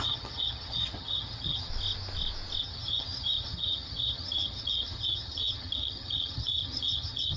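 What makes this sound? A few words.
insects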